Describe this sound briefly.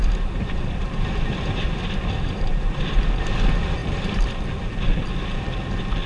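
Wind buffeting a helmet-mounted GoPro's microphone and knobby tyres rolling on dry dirt as a Specialized Enduro mountain bike descends singletrack.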